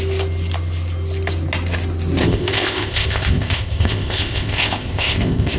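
Paper banknote being handled: a $100 bill folded and slid into a clear vinyl cash-envelope pocket, making soft rustles and small scattered clicks over a steady low hum.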